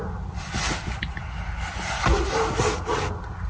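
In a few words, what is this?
breathing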